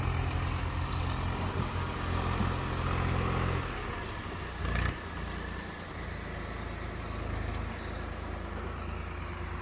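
Swaraj tractor diesel engines running hard, strained as one tractor pulls the other from the mud. About three and a half seconds in, the engine note drops and settles to a quieter, steady run, and a moment later there is a short knock.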